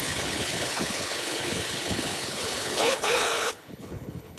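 Steady, loud mechanical noise, with a short pitched, wavering call about three seconds in. The noise then drops away sharply.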